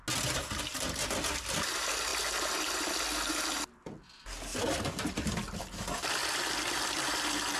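Water from a kitchen tap running into a metal bowl held in a stainless steel sink as the bowl is rinsed. The flow breaks off briefly about halfway through, then runs again.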